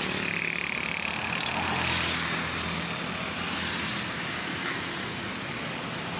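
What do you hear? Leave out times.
Heavy road traffic passing close: trucks, a bus and motorcycles going by one after another.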